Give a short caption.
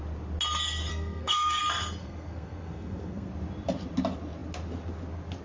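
Two ringing clinks of steel utensils against a stainless steel mixer jar.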